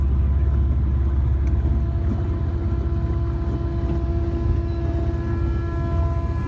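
A small boat's motor running steadily under way, with an even low, fast-pulsing engine note and a steady hum above it.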